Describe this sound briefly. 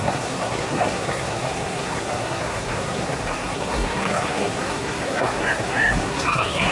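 A flock of water birds calling faintly over a steady outdoor hiss.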